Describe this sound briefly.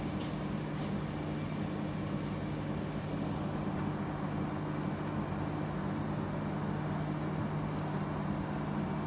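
Steady low hum of marine aquarium pumps and filtration equipment, with a constant rushing noise and a few faint clicks.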